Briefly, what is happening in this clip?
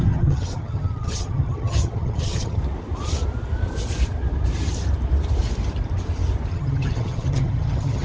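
Stiff yard broom sweeping wet concrete.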